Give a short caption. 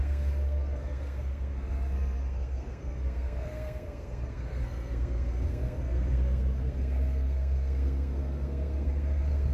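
Car driving.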